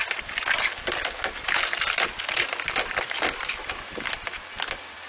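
Liquid-latex mould being peeled off the bark of a log: irregular crackling and sharp snaps, a few a second, as the rubber pulls free of the bark.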